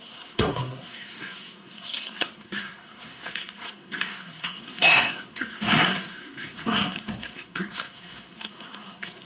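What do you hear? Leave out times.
Paratha dough being mixed and kneaded by hand in a large metal pan: irregular soft knocks, slaps and scrapes of the dough and hands against the metal, with a few louder knocks, over a steady low hum.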